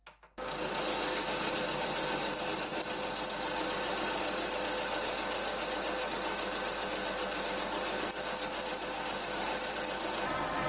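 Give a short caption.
A few light hammer taps seating a workpiece in a milling-machine vise.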